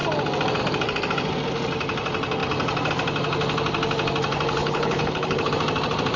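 Small work boat's engine running steadily with a rapid, even knocking beat.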